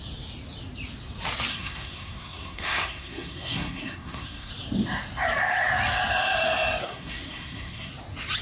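A rooster crowing once, faint, for about two seconds a little past the middle. Soft clicks and rustles of twine and fish being handled come and go around it.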